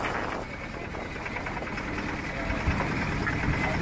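Low, steady rumble of wind buffeting the microphone and choppy water rushing along the hull of a small sailboat under way.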